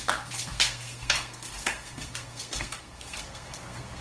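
Footsteps on a wood floor and the handling of a blind-covered door being opened: about a dozen irregular light knocks and clicks over a steady low hum.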